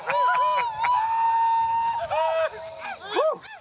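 High-pitched men's whoops and yelps, war-cry style, rising and falling, with one long held cry about a second in; they thin out near the end.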